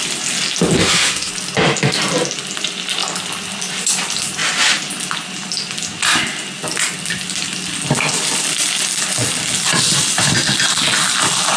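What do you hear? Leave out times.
Two eggs frying in a pan.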